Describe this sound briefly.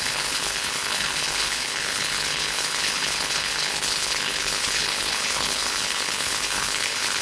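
Steady hiss and electrical hum with many fixed tones, unchanging throughout, with no speech or other events.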